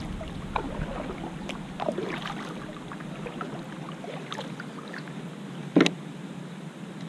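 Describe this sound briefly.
Kayak being paddled across calm water: the paddle blade splashes and drips with each stroke.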